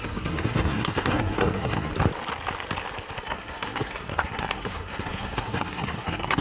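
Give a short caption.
Mountain bike tyres crunching over loose gravel, with a steady stream of small rattles and knocks from the bike heard through the handlebar-mounted camera.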